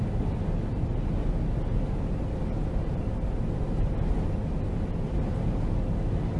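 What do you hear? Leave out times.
Opel Vivaro 1.9 CDTI four-cylinder turbodiesel van on the move: steady engine running under way with road and tyre noise.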